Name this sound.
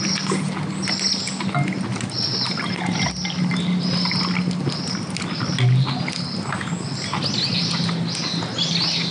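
outdoor ambience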